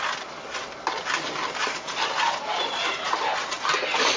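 A spoon scraping and knocking against the inside of a stainless steel pot while stirring hot, thick blueberry jam, in a run of irregular strokes.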